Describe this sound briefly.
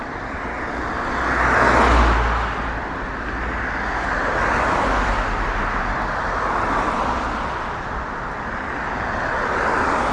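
Street traffic.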